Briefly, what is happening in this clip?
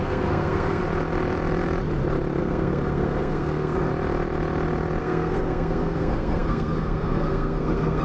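Motorcycle engine pulling uphill on a steep mountain climb, its pitch rising and falling with the throttle.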